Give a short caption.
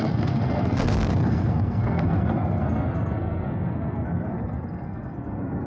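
Mine blast.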